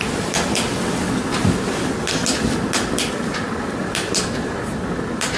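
Push-button switch of a Lista zoomable LED flashlight clicked about five times, each press a sharp double click, cycling the light through its high-beam, low-beam and SOS modes.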